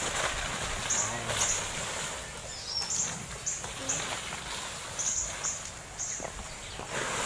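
A woven plastic tarp rustling as it is pulled back off a pile of dry coconuts. Short high chirps repeat irregularly in the background.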